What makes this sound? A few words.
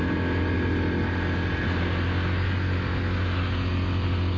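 ATV engine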